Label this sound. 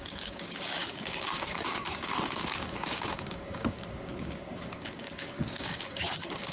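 foil wrapper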